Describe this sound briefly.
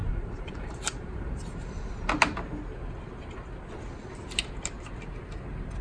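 Scattered small clicks and plastic handling noises as an ink damper with a syringe attached is worked by hand on a UV printer's print head.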